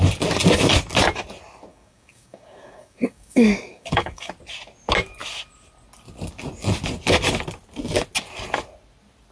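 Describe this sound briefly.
Kitchen knife sawing through a farmer sausage and scraping on the dish beneath.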